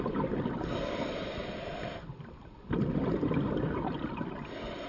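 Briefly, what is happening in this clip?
Scuba diver breathing through a regulator underwater.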